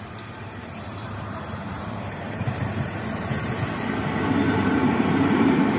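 Humsafar express train passing at speed, its wheels rumbling and hissing on the rails. The sound grows steadily louder, becoming loudest as the coaches run past.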